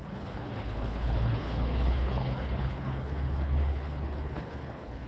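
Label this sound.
outdoor ambience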